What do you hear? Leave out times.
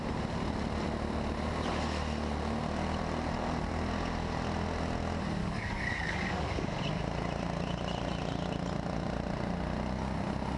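Go-kart engine running steadily, heard from on board the kart, with a few brief tyre squeals through the corners.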